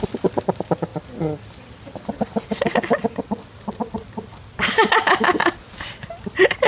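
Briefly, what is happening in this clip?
Chickens clucking in quick runs of short clucks.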